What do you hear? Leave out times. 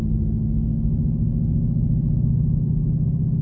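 Ford Mustang GT's V8 engine heard from inside the cabin while cruising.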